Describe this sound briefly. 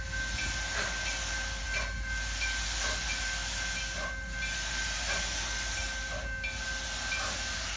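Steady steam hissing from Grand Canyon Railway's 2-8-2 Mikado steam locomotive 4960 as it moves slowly in reverse, steam venting low at its cylinders. A steady high tone and a rapid, regular ticking run beneath the hiss.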